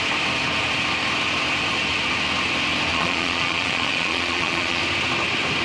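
Heavy-duty plastic scrap grinder running, a loud, steady whir with a dense, irregular rattle underneath.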